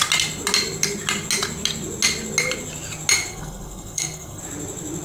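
Glass bowl of curd clinking as it is tapped and scraped out over a steel mixing bowl: a quick run of sharp clinks, several a second for about two seconds, then a few spaced-out ones, the last about three and a half seconds in.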